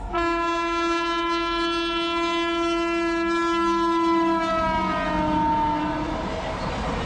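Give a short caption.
Train horn.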